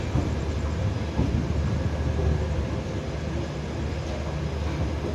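Steady rumble and rush of a passenger train's coach running along the rails, heard from inside the train.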